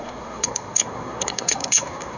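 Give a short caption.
Hand-work sounds of fitting rubber carburettor intake boots and their small fittings to a motorcycle cylinder head.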